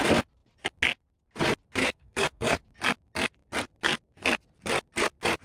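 Cordless driver sinking screws into stacked MDF layers: a rapid string of short, harsh bursts, about three a second, with silence between them.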